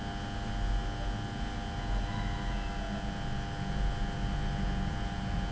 Hilbert mill, Dzierżoniów, Polen - room ambience /w electric buzzing
Dzierżoniów, Hilbert mill, former flour mill, now more of an industrial museum, ambience in a room, buzz of a fluorescent lamp
(Sony PCM D50, Primo EM172)